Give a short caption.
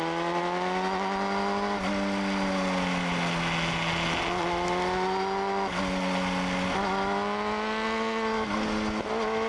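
Sport motorcycle engine pulling hard as the rider works through a run of bends. Its pitch climbs under throttle, drops sharply at each gear change, and sinks again as the bike slows for the corners. Wind rumbles on the microphone underneath.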